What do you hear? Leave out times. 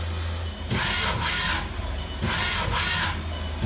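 Haas VF-2 CNC vertical mill's table making short repeated axis moves.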